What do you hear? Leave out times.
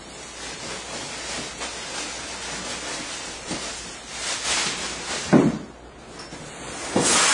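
Cardboard shipping box and a guitar soft case scraping and rustling as the case is pulled out of the box.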